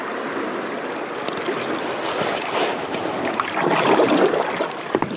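Water rushing and splashing around a kayak at the outflow of a small concrete weir, with paddle strokes swelling the splashing partway through and a few sharp knocks near the end.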